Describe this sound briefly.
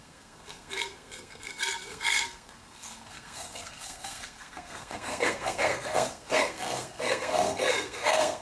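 Palette knife scraping oil paint onto a painting board.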